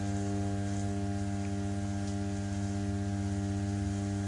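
An electric pottery wheel's motor, run off a lathe speed controller, humming steadily as the wheel spins at a constant speed.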